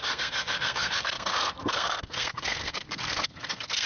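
Sandpaper rubbed by hand on wood, a folded strip worked inside a small wooden box in quick back-and-forth rasping strokes.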